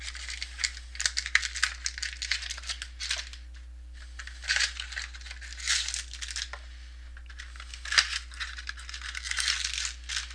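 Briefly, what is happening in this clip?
Wrapping being torn and crumpled as a sealed box of trading cards is opened.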